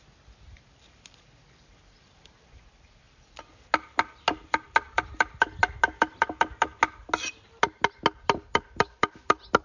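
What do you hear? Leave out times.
Meat cleaver chopping leafy herbs on a thick wooden cutting board.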